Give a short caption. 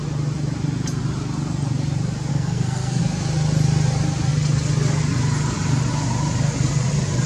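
Steady low hum and rumble under a faint hiss.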